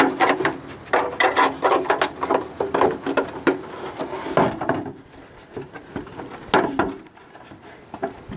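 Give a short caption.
Tin snips cutting a downspout hole in a metal rain gutter: runs of sharp crunching clicks with short pauses. Later come knocks and light metal rattles as the metal downspout outlet is fitted into the hole and the gutter is handled on a wooden deck.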